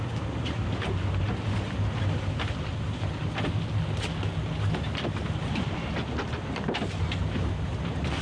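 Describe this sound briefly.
A fishing boat's engine running steadily under way, with wind noise on the microphone. A few sharp knocks stand out.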